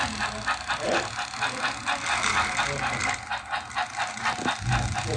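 Battery-powered toy train engines running along plastic track, their small motors and gears giving a fast, even clicking whirr.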